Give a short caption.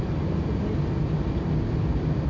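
Steady low rumble of a jet airliner's engines and cabin air heard inside the cabin as it taxis to the gate, with a few faint clicks.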